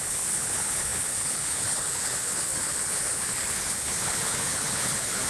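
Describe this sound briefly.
Waterfall plunging over rock ledges into a muddy pool: a steady, hissing rush of falling water.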